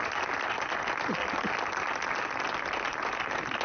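Audience applauding, a steady dense clapping of many hands.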